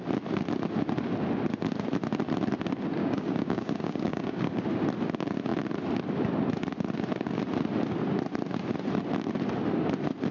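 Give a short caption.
A fireworks display in a dense, unbroken barrage: many explosions and crackling firecracker reports overlapping, with no let-up.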